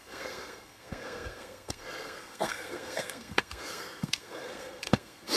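A hiker's heavy breathing close to the microphone, a breath about every second, with short sharp clicks of steps on the trail and a loud rush of breath just before the end.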